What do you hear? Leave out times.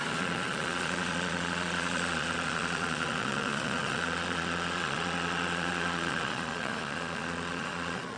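Rough-terrain forklift's engine running as it tows a tractor in a pull-start attempt.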